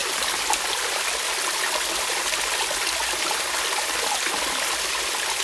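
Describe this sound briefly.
Water of a small waterfall and stream running and splashing in a steady, even hiss, bright with little low rumble.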